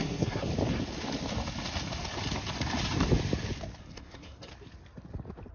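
Connemara pony's hooves beating through shallow water as it canters through a water jump, with splashing. The sound fades out over the last couple of seconds.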